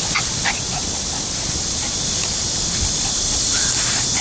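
Almost six-week-old doodle puppies yipping at play: two short high yips in quick succession, then only faint sounds.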